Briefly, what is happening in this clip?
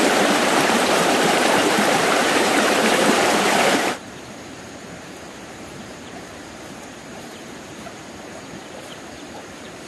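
Steady rush of running water, like a stream.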